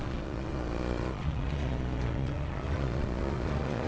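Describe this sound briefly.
Ford GT40 V8 engine heard from inside the cockpit at racing speed. It pulls hard with rising revs, dips briefly at gear changes, comes off the power under braking.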